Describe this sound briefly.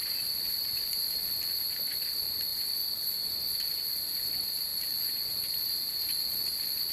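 Many wind chimes (fūrin) tinkling in small, irregular scattered strikes. Behind them runs a steady, shrill high two-toned drone, most likely a chorus of night insects, which is the loudest sound throughout.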